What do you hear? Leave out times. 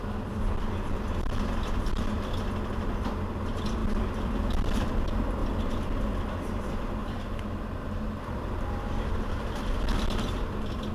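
Mercedes-Benz Citaro Facelift city bus idling at a standstill: a steady low engine hum.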